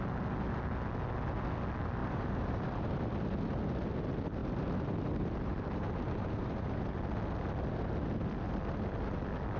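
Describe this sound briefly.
Aerolite 103 ultralight's engine running at steady cruise power in flight, heard from the open cockpit over a constant rush of air.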